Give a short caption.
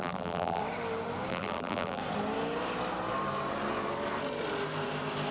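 Two road cars, an Audi R8 and an Audi estate, launching off a drag strip start line and accelerating hard side by side, their engine notes climbing in pitch and dropping back at each gear change.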